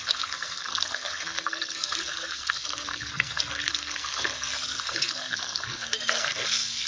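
A pot of fish curry boiling hard in an iron kadai: a steady bubbling hiss full of small pops.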